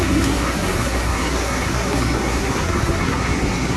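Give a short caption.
Low, steady rumble of a car driving, heard from inside the cabin.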